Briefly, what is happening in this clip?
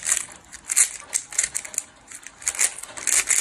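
Yulong V2 Magnetic 3x3 speedcube being turned quickly by hand: rapid runs of clacking plastic layer turns in irregular bursts, with short pauses between.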